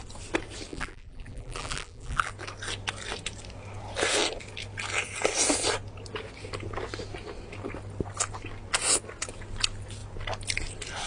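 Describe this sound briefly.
Close-miked mukbang eating: biting into and chewing glazed roast meat by hand, with sharp crunches and clicks and a few louder crunchy bites, over a steady low hum.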